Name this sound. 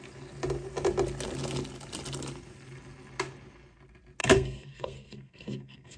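kitchen prep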